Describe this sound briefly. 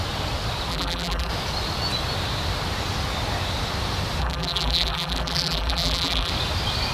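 Woodland ambience: small birds chirping now and then over a steady outdoor hiss and low rumble, with a few faint clicks of a knife slicing garlic on a wooden stump.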